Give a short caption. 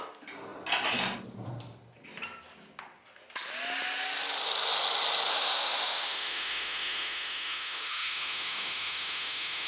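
A few knocks as the steel sledgehammer head is set in a bench vise.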